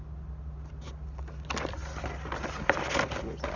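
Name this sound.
packaging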